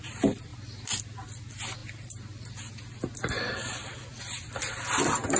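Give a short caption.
Scissors cutting through oil-soaked cloth wrapping on a wooden gun stock, and the cloth being pulled away: faint, irregular rustles and snips with a few sharper clicks.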